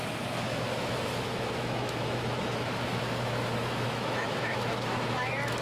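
Storm wind and rain blowing as a steady rush, with a constant low hum underneath. A short squeaky sound comes near the end.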